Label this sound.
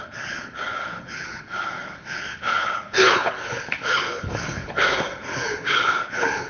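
breathing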